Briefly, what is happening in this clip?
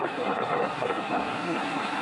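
Steady rush of wind and water on the open deck of a moving car ferry, with wind buffeting the microphone in small gusts.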